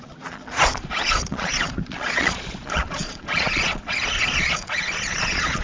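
Fishing reel being cranked in uneven bursts as line is reeled in, with a steadier run of cranking over the last couple of seconds.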